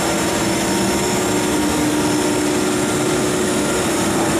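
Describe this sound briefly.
Large PE pipe extrusion line running: a steady, loud machinery drone from the extruder drive, blowers and cabinet fans, with several steady hum tones over it.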